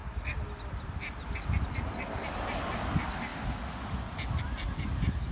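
Ducklings peeping in quick runs of short, high calls, about four or five a second, in two bursts, over a steady low rumble.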